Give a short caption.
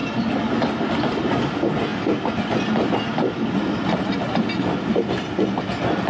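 A Pakistan Railways GEU-40 diesel-electric locomotive passes close by with its engine running.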